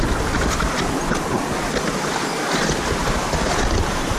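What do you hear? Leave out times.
Boots crunching and trekking-pole tips striking icy glacier snow while walking, a series of irregular sharp crunches and taps.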